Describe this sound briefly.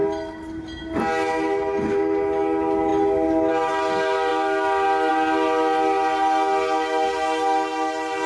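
Diesel locomotive horn sounding long, nearly unbroken blasts.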